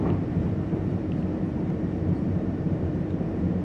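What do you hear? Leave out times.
Steady rumble and low hum inside a regional passenger train carriage, with a few knocks standing out.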